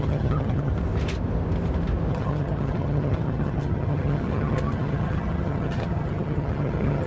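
Steady low engine and road rumble heard inside the cabin of a large vehicle driving along a highway, with a few faint clicks. It cuts off abruptly just before the end.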